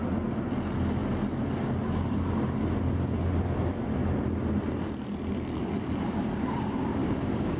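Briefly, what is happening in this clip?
Engines of several small stock cars racing laps around an indoor arena oval: a continuous loud engine drone whose pitch rises and falls as the cars accelerate and pass.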